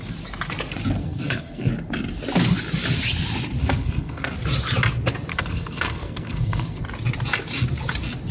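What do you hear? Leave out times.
Car driving slowly through deep snow, heard from inside the cabin: a low engine and road rumble under scattered crunching and crackling clicks from the tyres packing the snow.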